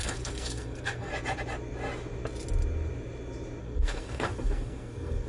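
A metal spatula scraping under a pancake on a nonstick frying pan, then two sharp knocks a little past three and a half seconds in as the pancake is lifted and flipped.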